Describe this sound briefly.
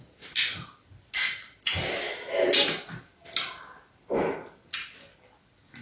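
Close-up mouth sounds of eating fufu and light soup by hand: irregular wet smacks, clicks and slurps as he chews and sucks soup off his fingers.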